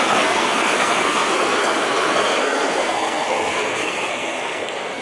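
Small creek waterfall: water rushing steadily over a rock slab, growing gradually quieter.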